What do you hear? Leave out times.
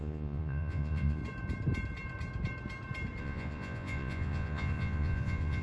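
Railroad grade-crossing warning bell ringing in rapid, even strokes: the crossing has activated for an approaching train.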